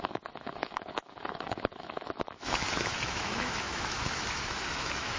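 Rain: at first scattered separate drop hits, then about two and a half seconds in a sudden switch to a dense, steady downpour.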